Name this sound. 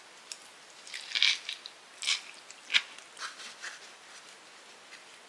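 eating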